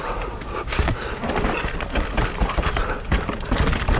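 Mountain bike rolling over rough trail: irregular knocks and rattles from the tyres and frame hitting roots and steps, over a low rumble that gets louder toward the end.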